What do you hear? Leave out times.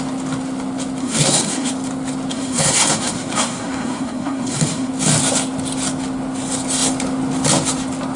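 Kitchen knife cutting Japanese long onions (negi) into chunks on a cutting board.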